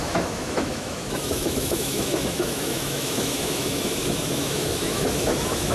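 Vintage electric tram running along its track, heard from its open top deck: a steady rumble of steel wheels on rail with a few faint clicks, and a brighter hiss coming in just over a second in.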